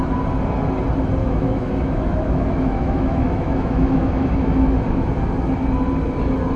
112台灣台北市北投區學園路1號國立臺北藝術大學圖書館 - the sound around the pond
the sound inside the bottle